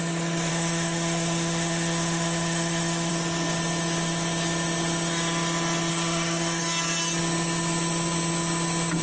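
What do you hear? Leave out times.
A 4-axis CNC router's spindle runs steadily while a long, thin bit carves a foam sculpture: a steady whine with a hiss of cutting.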